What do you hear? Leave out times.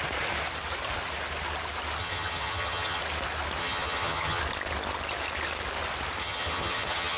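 Steady rush of a fast-flowing river current.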